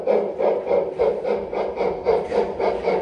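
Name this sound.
model steam locomotive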